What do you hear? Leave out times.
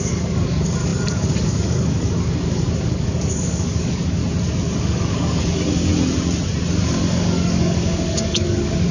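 Steady low rumble of distant road traffic.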